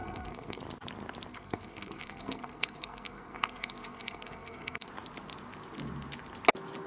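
Kittens eating from a glass dish: soft, irregular wet clicks of licking raw egg yolk and chewing shrimp, with one sharper click near the end.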